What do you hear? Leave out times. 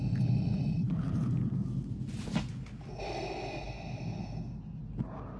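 Darth Vader's mechanical respirator breathing, two slow breaths, over the low steady hum of a starship interior, with a sharp click between them.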